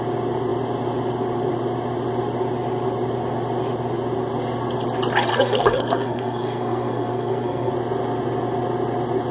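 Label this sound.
running water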